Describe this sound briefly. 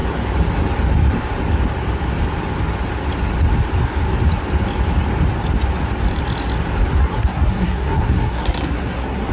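A steady low background rumble, with a few faint scratches of a bamboo reed pen (qalam) drawn across paper during calligraphy writing.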